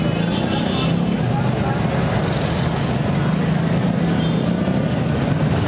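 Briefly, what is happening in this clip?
Busy road traffic under an elevated metro line, a steady rumble with short horn toots breaking in several times.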